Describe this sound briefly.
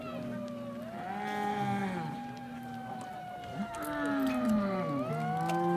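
Two bulls bellowing in long, overlapping moans while fighting head to head, one low and one higher, each call sliding slowly down in pitch. The calls come in about three waves.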